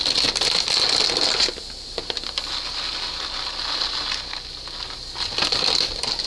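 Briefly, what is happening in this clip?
Plastic bag of shredded cheese crinkling in several bursts as it is handled and shaken out over the pan.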